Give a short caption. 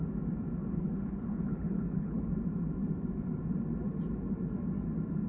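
Steady in-flight cabin noise of an Airbus airliner: a constant low roar of jet engines and airflow, with a few faint steady tones above it.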